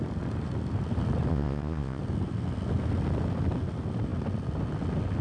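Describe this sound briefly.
Motorcycle ridden at speed: a steady low rumble of engine, tyres and wind on the microphone.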